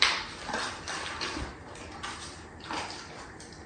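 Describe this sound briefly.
A dog rooting with its nose in a cardboard box, rustling and scraping the cardboard and the paper inside.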